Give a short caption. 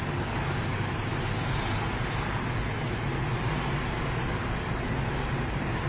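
Car road noise heard from inside the cabin while driving through town traffic: a steady low engine and tyre rumble.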